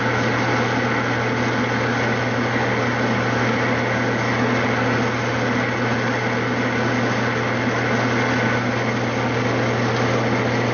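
Clausing metal lathe running steadily under power while a carbide threading insert single-point cuts a thread, peeling off a curled chip. It makes a steady low hum with a constant higher whine.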